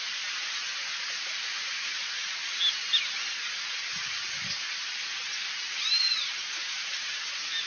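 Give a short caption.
Steady summer rain falling on river water and riverside forest, an even hiss.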